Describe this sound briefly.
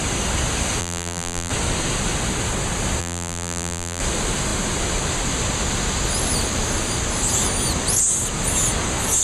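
Steady rushing of a river running alongside the path.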